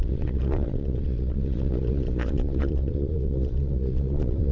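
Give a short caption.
Steady wind rumble on the microphone of a cyclocross bike's on-board camera at speed, with scattered sharp clicks and rattles from the bike over rough ground.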